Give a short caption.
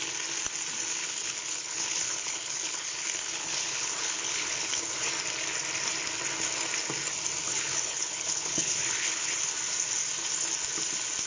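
Tomato slices frying in hot oil in a pan.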